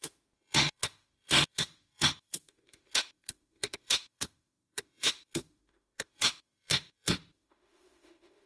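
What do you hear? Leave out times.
Small magnetic balls clicking sharply as they snap onto one another and onto the model, one after another at an irregular pace, sometimes in quick runs, with short pauses and faint handling rustle between.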